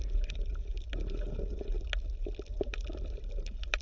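Water sloshing and bubbling around a hand in shallow water, with scattered small clicks over a steady low rumble.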